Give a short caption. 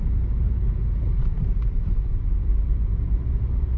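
Car driving on a road: a steady low rumble of engine and tyre noise.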